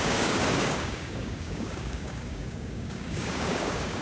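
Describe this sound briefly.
Ocean surf.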